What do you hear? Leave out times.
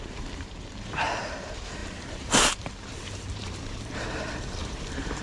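Mountain bike riding on a dirt trail: a steady low rumble of tyres and wind on the microphone.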